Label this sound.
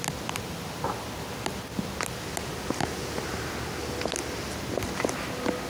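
phone case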